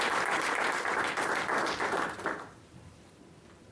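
Audience applauding, the clapping dying away about two and a half seconds in.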